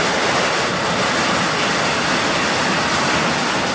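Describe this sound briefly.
Hailstorm: heavy rain and hail pouring down in strong wind, a loud, steady rushing noise.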